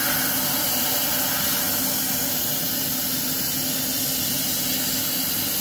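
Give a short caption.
Air-assist jet hissing steadily at the nozzle of a CO2 laser cutter's head as it cuts plywood. The hiss briefly drops out several times.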